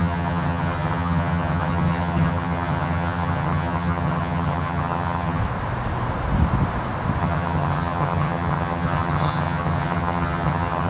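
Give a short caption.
Outdoor woodland ambience: faint, high insect chirps repeating steadily over a steady high drone, with a low rumble underneath and a few sharp ticks.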